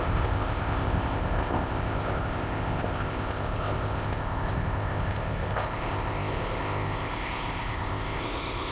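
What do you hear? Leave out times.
Cat Challenger MT765C tractor's diesel engine running steadily.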